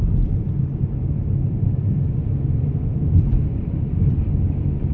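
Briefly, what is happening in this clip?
Steady low rumble of a car's road and engine noise heard from inside the cabin while driving at speed on an expressway, with a few short bumps.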